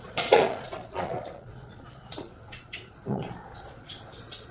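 Close-up eating sounds while eating by hand: a few short mouth noises from chewing and lip-smacking, the loudest about half a second in, with light clicks of fingers and a bowl against plates.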